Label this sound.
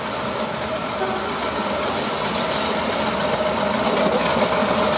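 diesel locomotive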